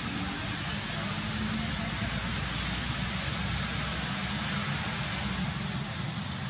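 Steady outdoor background noise: a continuous low rumble with a thin, steady high-pitched whine over it, and no distinct event.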